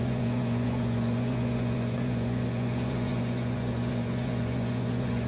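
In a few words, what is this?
aquarium pump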